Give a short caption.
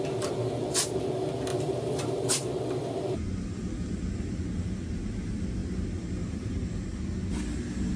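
Steady low rumble.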